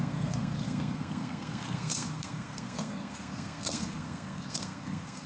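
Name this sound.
cow grazing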